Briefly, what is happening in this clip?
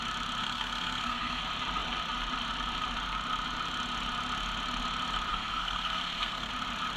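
Small dirt bike's engine running steadily while towing, heard together with the rolling rumble of a plastic toy jeep's wheels on asphalt.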